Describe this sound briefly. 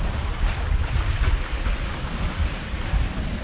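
Wind buffeting the microphone with a steady low rumble, over the rush and splash of waves along the hulls of a sailing catamaran under way.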